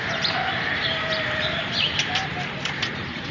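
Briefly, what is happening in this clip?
Small birds chirping and twittering, many short calls throughout.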